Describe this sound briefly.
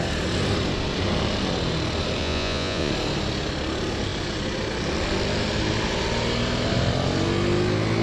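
Motor scooter being ridden on a road: wind rushing over the microphone.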